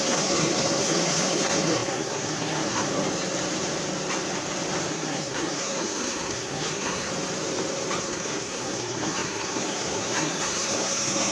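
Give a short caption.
Spindleless wood veneer peeling machine and its veneer conveyor running: a steady mechanical hum with a constant low tone.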